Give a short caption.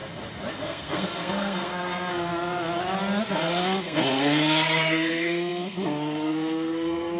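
Crowd babble.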